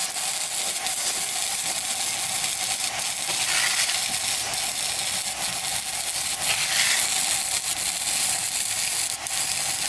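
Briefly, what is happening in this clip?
Handheld mini inverter stick welder running a 2.1 mm electrode at 100 A on steel angle iron: the arc crackles and sizzles steadily.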